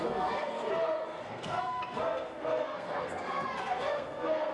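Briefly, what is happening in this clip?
Basketball bouncing on a hardwood gym floor as players dribble up the court, over the steady chatter of many spectators' voices echoing in the gym.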